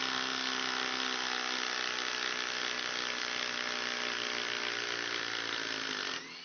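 Ridgid Octane brushless impact driver running steadily as it backs a lag screw out of wood, then winding down and stopping near the end.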